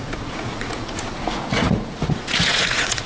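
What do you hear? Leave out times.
Packing being handled while saw parts are set down on the foam tray.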